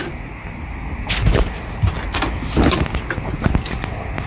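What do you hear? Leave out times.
Water pouring from a watering can onto the soil of potted tomato plants, with splashing and dripping.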